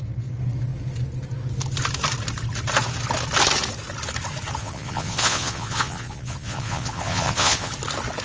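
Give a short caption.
Hands crushing a dry sand-cement chunk.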